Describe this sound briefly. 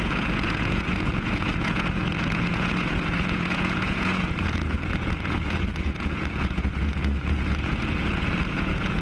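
Racing kart's single-cylinder engine running hard on the track, its note rising and falling with throttle through the corners and straights.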